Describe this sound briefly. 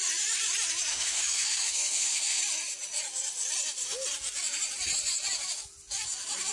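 Electric motor and gear drivetrain of a radio-controlled scale rock crawler running as it crawls over rocks, with a thin steady whine over a hissing noise that drops away briefly a few times.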